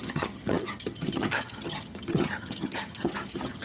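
A small dog making sounds at close range while it tussles with a red rubber bouncy ball, among irregular scuffling and knocks.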